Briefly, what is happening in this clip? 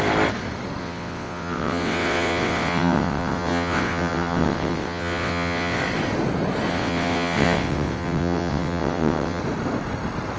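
Motorcycle riding through city traffic: its engine mixed with passing trucks and cars.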